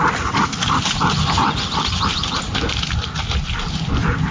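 A bird dog panting hard and fast, about three breaths a second, with some rustling.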